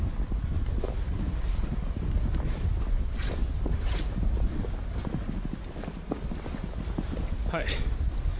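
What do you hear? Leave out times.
Wind buffeting the camera microphone in a steady low rumble, with scattered clicks of footsteps on bare rock.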